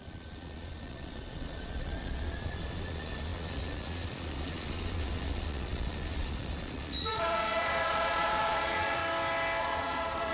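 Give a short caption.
Air horn of Ferromex diesel locomotives running light.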